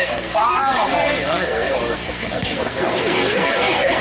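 Indistinct voices of soccer players calling out across the field, with a single sharp knock a little past halfway.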